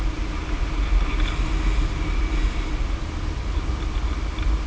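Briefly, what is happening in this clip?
Wind rushing over the camera microphone during a tandem paraglider flight, a steady low rumble.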